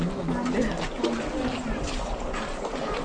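Low background chatter of several people talking at once, with scattered light clicks.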